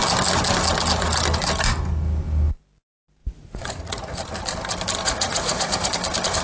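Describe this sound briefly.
Super 8 film projector running with a rapid, even mechanical clatter.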